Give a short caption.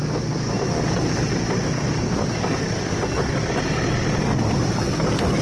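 Steady engine and road noise from inside a moving vehicle's cabin on a rough, partly unpaved road, with a couple of faint clicks.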